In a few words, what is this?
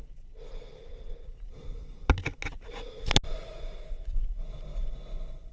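breathing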